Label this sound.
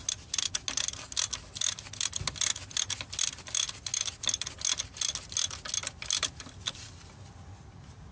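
ratchet wrench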